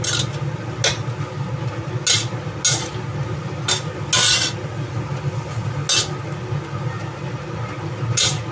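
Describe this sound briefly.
Stir-frying in a wok: a utensil scrapes and taps irregularly against the pan as opo squash and ground pork are tossed, with a few longer scraping strokes and a light sizzle. A steady low hum runs underneath.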